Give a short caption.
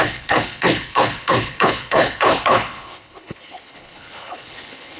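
Hand hammer striking a wooden post. First come a few scattered blows.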